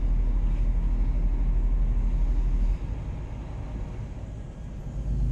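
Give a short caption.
Engine and road noise of a moving vehicle heard from inside its cab.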